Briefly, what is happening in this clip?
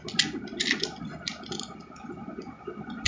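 Plastic parts of a toy truck clicking and snapping as they are folded and pushed into place by hand. The clicks are faint and scattered.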